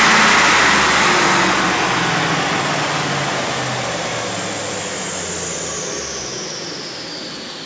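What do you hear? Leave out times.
HDT Blue Meanie's 6-litre V8 with a full exhaust, running on a chassis dyno.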